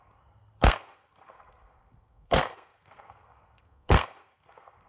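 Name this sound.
handgun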